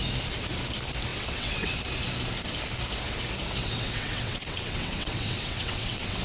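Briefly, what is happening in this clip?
Sulphur-crested cockatoos cracking sunflower seeds in their beaks: an irregular run of sharp cracks and clicks as the husks split.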